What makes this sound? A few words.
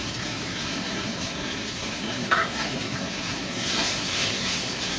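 wok stir-frying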